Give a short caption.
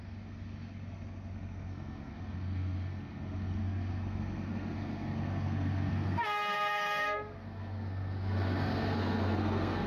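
Engine of a rail track-maintenance vehicle approaching along the track, its steady hum growing louder.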